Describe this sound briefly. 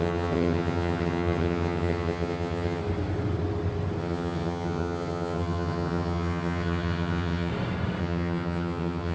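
GAM mini combine harvester running while it cuts paddy: a loud, steady mechanical drone from its engine, cutter and threshing works.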